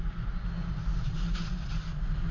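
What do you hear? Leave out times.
Wind buffeting a pole-mounted action camera's microphone while snowboarding downhill, mixed with the hiss of the board sliding over snow.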